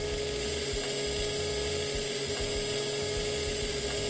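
Motor of a LEGO-built blender running steadily, spinning its blade in a glass pitcher of watermelon milkshake, with a constant whine and a steady pitch.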